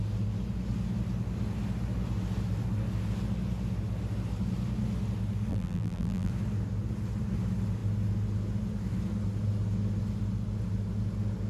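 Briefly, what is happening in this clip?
A boat's engine running steadily under way as a low, unchanging drone, with the rush and hiss of water churning in the wake.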